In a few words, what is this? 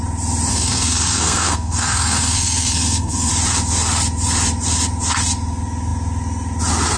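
airbrush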